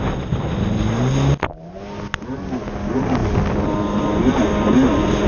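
Racing engine of a watercross machine running hard across open water, its pitch rising and falling with the throttle. Its sound drops off sharply about one and a half seconds in and then builds back up.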